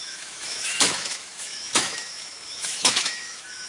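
Sharp chopping blows struck against a tree trunk, about one a second, with a quick double hit near the end.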